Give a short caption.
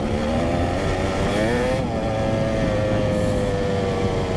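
Kawasaki KX250 dirt bike engine under way, revving up and easing off with the throttle.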